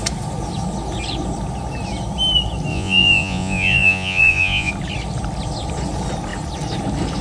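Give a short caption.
Birds calling over steady low outdoor background noise: strings of quick high chirps and single downward-sliding notes in three bursts, with a few sharp clicks.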